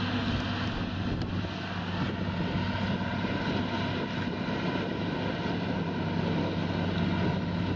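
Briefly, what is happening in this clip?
John Deere 8345R tractor's six-cylinder diesel engine running steadily under load while pulling a disc cultivator through stubble, with the rough rush of the discs working the soil. It grows slowly louder as the tractor comes closer.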